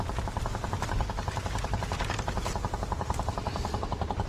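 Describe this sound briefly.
A small engine running steadily, a fast even putter under a constant drone, with a few light knocks over it.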